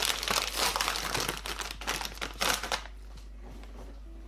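A Chazz crisp packet crinkling loudly as it is opened and handled by hand. The crackling stops about three seconds in.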